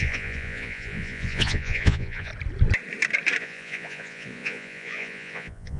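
Rushing, splashing river rapids heard at the surface through a waterproof action camera's housing, with scattered knocks and clicks of handling. Near the end the camera goes underwater and the sound suddenly turns to a muffled low rumble.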